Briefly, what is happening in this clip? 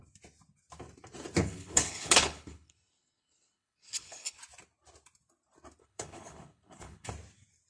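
Irregular clicks, knocks and short scrapes of hand tools and parts being handled on a chainsaw's plastic body, as it is worked on to replace its anti-vibration mounts.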